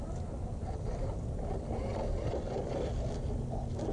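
Wind rumbling on the action camera's microphone, with a faint wavering whine from the RC crawler's electric motor and gears as it climbs rock.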